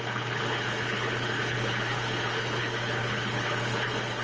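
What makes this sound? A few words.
lathe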